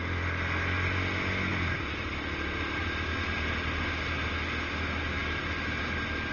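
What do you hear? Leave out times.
Small single-cylinder all-terrain vehicle engine running under way on pavement, with wind rushing over the microphone.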